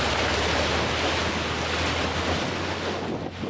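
Loud rushing noise of wind on the microphone from a moving off-road vehicle on a wet, rocky dirt track, over the engine's low steady drone; the hiss thins out near the end.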